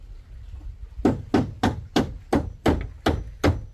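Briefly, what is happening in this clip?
Hammer driving nails.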